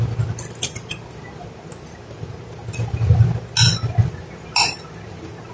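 Metal spoon stirring a chickpea, potato and onion mix in a glass bowl: soft stirring sounds with a few light taps. The spoon clinks sharply against the glass twice, about a second apart, past the middle.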